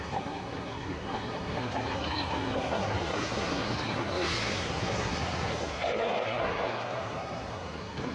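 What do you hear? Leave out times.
Liebherr 954 scrap handler running steadily, with continuous rattling and clanking of scrap metal as the grab works the pile.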